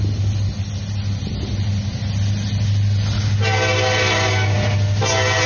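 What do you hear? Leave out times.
CSX diesel freight locomotives approaching, with a steady low rumble.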